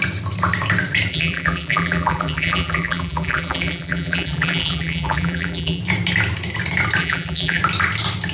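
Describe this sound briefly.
Running water splashing and trickling steadily, a dense even patter of small splashes.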